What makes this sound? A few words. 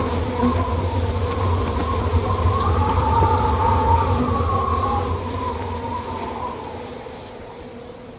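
buzzing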